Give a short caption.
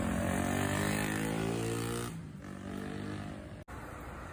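Road traffic with large vehicle engines running.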